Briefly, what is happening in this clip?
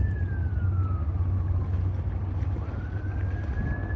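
Siren sounding a slow wail.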